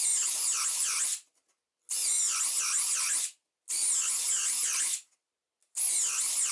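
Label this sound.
cordless drill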